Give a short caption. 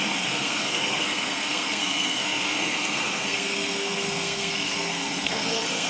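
Drill presses with multi-spindle heads drilling and tapping: a steady machine whine and hiss, with a low hum that switches on and off several times.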